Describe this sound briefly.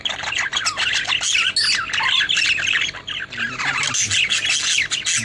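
A flock of budgerigars chattering and squawking without a break, a dense, rapid warbling of many overlapping calls.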